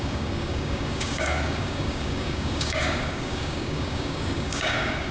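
Chef's knife cutting through a green apple and knocking on a wooden cutting board: four sharp chops a second or two apart, over a steady low hum.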